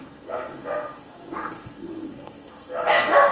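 A dog barking a few short times, the last and loudest near the end.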